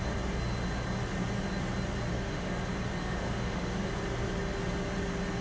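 Loud, steady engine-room drone from a ship's Wärtsilä RT-flex82T seven-cylinder low-speed two-stroke diesel main engine running, with a constant hum under it.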